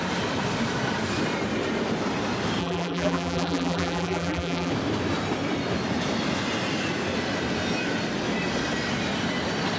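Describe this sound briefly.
Double-stack intermodal freight train passing close by: a steady, loud rolling noise of steel wheels on the rails, with thin squealing tones from the wheels coming and going.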